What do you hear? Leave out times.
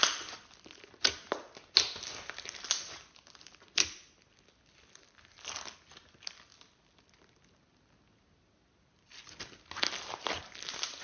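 Hands kneading and pressing a lump of bead-filled pink slime, which crackles and pops as it is squeezed.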